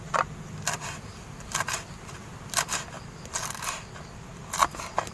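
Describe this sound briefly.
Folding knife chopping shallots, chilies and tomato on a thin board.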